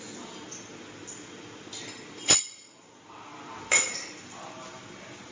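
Two sharp metallic clinks about a second and a half apart, the first ringing briefly: a stainless-steel sev press being handled and set down on the counter.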